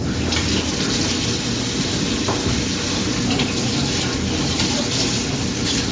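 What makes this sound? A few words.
faucet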